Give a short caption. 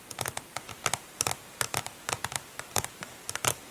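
Long natural fingernails tapping fast and lightly on a plastic makeup palette, in quick irregular runs of crisp clicks, with short light scratches mixed in.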